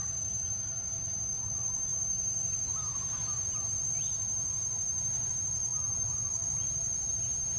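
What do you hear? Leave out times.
Steady high-pitched drone of insects, with a few faint short chirps.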